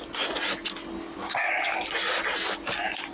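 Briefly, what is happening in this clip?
Close-miked eating sounds: wet chewing, lip-smacking and sucking on saucy meat, with sticky clicks as greasy fingers pull the roast apart. A faint steady hum lies underneath.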